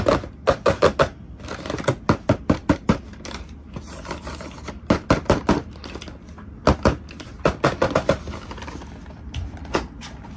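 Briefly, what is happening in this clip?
Hands tapping and handling a box.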